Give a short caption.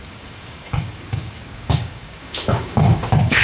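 A scatter of light taps and clicks from a Maltese dog playing with a small toy on a cord on a wooden floor.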